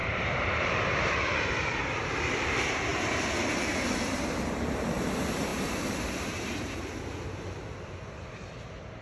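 Airbus A350-900's Rolls-Royce Trent XWB turbofans as the airliner passes low overhead on final approach: a loud jet rush with a whine that glides down in pitch, fading from about six and a half seconds in as the aircraft moves away toward the runway.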